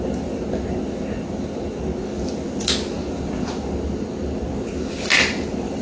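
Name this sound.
click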